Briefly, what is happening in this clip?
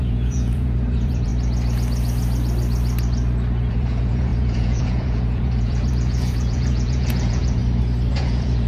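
A motor running steadily, a constant low hum, with birds chirping briefly now and then above it.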